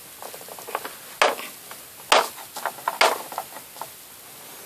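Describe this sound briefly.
Small plastic Littlest Pet Shop figurines handled by hand on a plastic playset.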